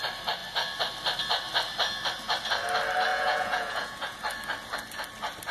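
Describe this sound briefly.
Model steam locomotive of a Southern Pacific Mt-4 playing sound: rhythmic chuffing.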